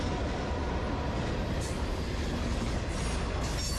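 Freight train cars rolling past: a steady, loud rumble of steel wheels on the rails, with brief high-pitched wheel squeal about three seconds in.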